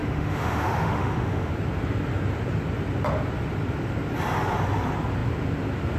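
A man's forceful breaths of exertion during an Indian club exercise, two of them about four seconds apart, with a single sharp click between them. A steady low hum runs underneath.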